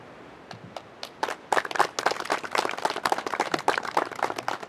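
A small group of people clapping their hands. It starts with a few scattered claps about a second in and quickly becomes brisk, uneven applause.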